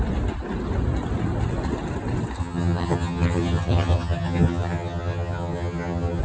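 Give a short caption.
City street noise: a steady low rumble of traffic and a passing tram, with people's voices mixed in.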